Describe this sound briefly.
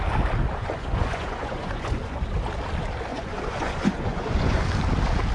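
Wind buffeting the microphone with a steady low rumble, over small sea waves washing and splashing against the rocks of a seawall.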